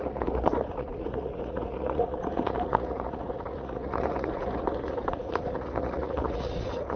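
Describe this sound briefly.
Onewheel GT electric hub motor whining steadily, its pitch wavering a little with speed. Under it runs a low rumble of the tyre on a dirt trail and wind buffeting the microphone.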